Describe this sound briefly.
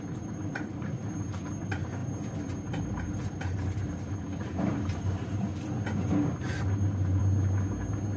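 Vegetables being cut by hand at a kitchen counter: scattered small clicks and scrapes.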